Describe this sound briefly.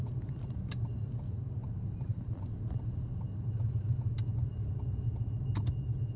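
Car cabin noise while driving.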